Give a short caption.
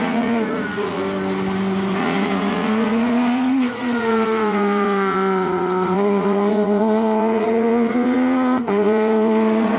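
Peugeot 208 R2 rally car's 1.6-litre four-cylinder engine revving hard, its pitch climbing and falling again and again with gear changes and lifts.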